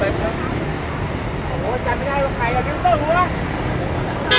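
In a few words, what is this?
car horn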